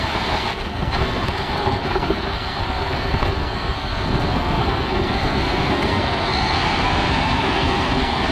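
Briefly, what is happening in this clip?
RC scale UTV's motor and drivetrain running as it drives over dirt and grass, heard from a camera mounted on the car, with a steady hum under the tyre and chassis noise.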